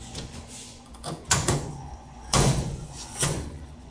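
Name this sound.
factory handling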